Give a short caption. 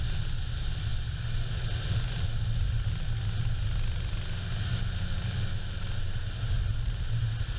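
Car driving on an open asphalt road: a steady low rumble of road and wind noise over the engine's hum.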